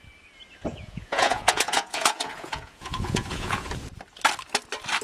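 Pickup truck door opening and a man climbing out of the cab: a knock about half a second in, then a run of irregular clicks, knocks and clothing rustle. Birds chirp faintly at first.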